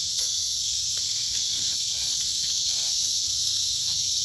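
A steady high hiss of outdoor background, with a few faint soft ticks and sniffs as a boxer dog noses at a sneaker.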